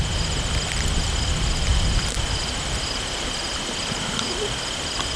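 Crickets or similar insects chirping steadily in the background, a high pulsing trill over a low rumble, with a couple of sharp clicks partway through.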